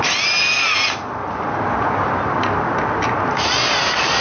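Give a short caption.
Cordless drill/driver running in two short bursts as it drives the screw into the serial number plate on the grinder's base.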